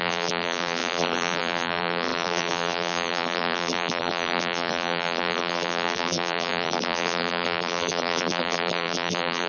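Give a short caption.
Small stepped waterfall cascading over rock ledges into a pool: a steady, unbroken rush of falling water.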